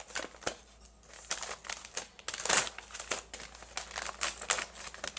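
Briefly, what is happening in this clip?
Brown paper mailer bag being torn open and crumpled by hand: irregular crinkling and rustling.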